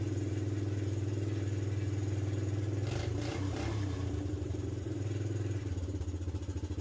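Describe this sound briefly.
Suzuki LT125 quad's small air-cooled four-stroke single idling steadily on a freshly fitted aftermarket carburetor.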